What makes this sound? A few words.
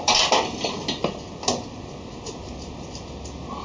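screws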